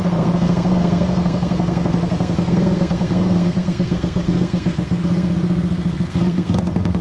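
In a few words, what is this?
motorcycle engine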